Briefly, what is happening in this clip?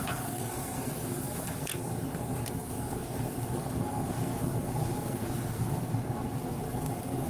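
Pellet grill's fan running with a steady hum under the sizzle of chicken wings cooking on the grate, with a few sharp clicks of tongs against the grate as the wings are turned.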